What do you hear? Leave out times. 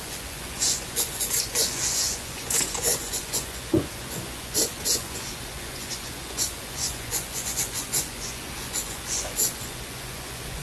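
Graphite pencil drawing on sketchbook paper: short scratchy strokes in irregular clusters, with brief pauses between them.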